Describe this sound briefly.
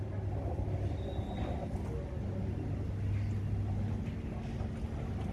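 Steady low hum of the high-speed ferry Santorini Palace's machinery on its vehicle deck while passengers disembark, with footsteps and a wheeled suitcase rolling over the deck, and a single sharp knock late on.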